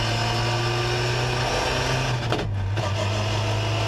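Ginetta G40 race car's Ford 1.6-litre four-cylinder engine pulling hard, heard inside the cockpit. The engine note rises slowly, with a short break about two and a half seconds in, after which it comes back lower and climbs again.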